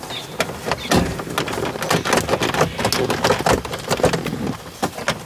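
1998 Toyota Tacoma's plastic dashboard trim panel around the ignition cylinder being pried loose by hand: a run of irregular plastic clicks and knocks, the loudest about a second in and again a second later.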